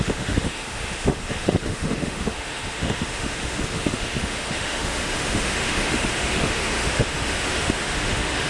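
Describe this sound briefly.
Jet engines of an Airbus A300 freighter at takeoff power during its takeoff roll and lift-off: a continuous rushing roar that grows louder and brighter as the aircraft nears.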